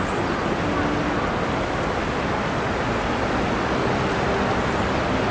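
Steady rushing of the stream's flowing water, an even wash of noise at a constant level.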